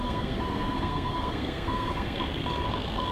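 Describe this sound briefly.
Radio transmitter sending an SOS distress signal in Morse code: a single high beep keyed on and off in short and long pulses, over a steady rushing noise.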